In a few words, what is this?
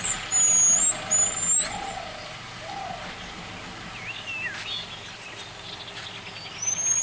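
vehicle engine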